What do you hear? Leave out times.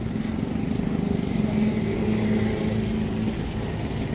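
Busy city-street traffic.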